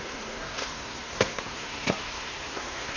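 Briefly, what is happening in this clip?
Steady rain falling.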